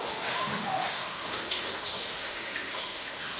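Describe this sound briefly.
Water running from a hose into a plastic basin.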